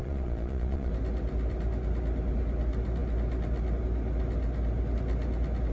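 Steady low rumble with a noisy hiss above it, like a vehicle's engine running.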